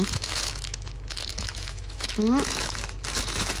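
Thin clear plastic bag crinkling as a banana-shaped squishy toy is turned over in the hand inside it.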